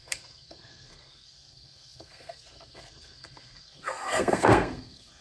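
Nylon zip tie being pulled tight through its ratchet to fasten a wire, a quick zipping rattle about a second long that grows louder toward its end, about three and a half seconds in.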